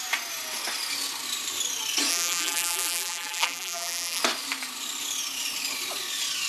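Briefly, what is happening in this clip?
Power woodworking tools cutting and shaping wood in several short takes. The tool's tone repeatedly sweeps down in pitch.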